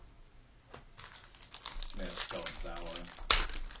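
Foil wrapper of a trading-card pack crinkling as it is handled and torn open, with a louder, sharper rip near the end.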